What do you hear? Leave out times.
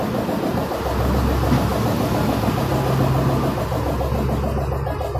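A motor vehicle engine running steadily.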